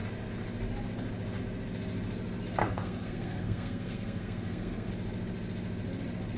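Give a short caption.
Steady low mechanical hum, like a running motor.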